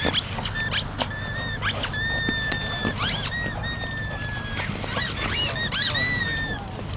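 A dog chewing a squeaky toy, setting off repeated high-pitched squeaks in irregular clusters. Some squeaks are short and some are held for up to about half a second, and they stop shortly before the end.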